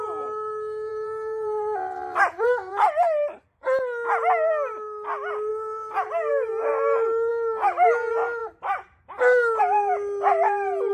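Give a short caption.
An Alaskan malamute and a white Siberian husky howling together.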